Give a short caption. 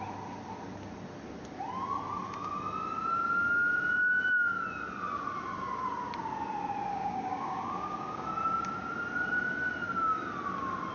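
Fire engine siren on a Spartan/Smeal pumper, sounding on an emergency run.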